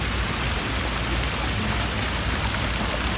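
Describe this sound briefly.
Water from a man-made rock-wall waterfall splashing steadily down the stones into a pool.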